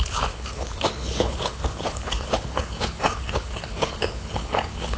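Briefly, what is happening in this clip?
A person chewing a mouthful of beef burger close to a clip-on microphone: irregular mouth smacks and clicks, some louder than the rest.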